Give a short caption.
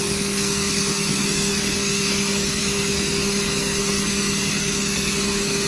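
Robodrill CNC mill taking a light high-speed cut in aluminium plate, the spindle and cutter giving a steady hum with a high hiss.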